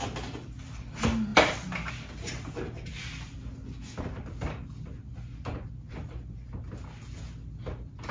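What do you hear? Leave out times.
Clicks and knocks of a stroller's seat being handled and adjusted on its frame.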